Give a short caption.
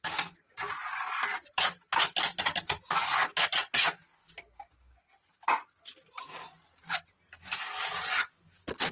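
Hand rubbing hard along a wooden strip in quick back-and-forth strokes, a rough scratching sound that comes in runs of strokes with short pauses between them.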